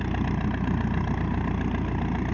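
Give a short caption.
Holt 5-ton artillery tractor's engine running steadily at low revs as the crawler moves slowly along.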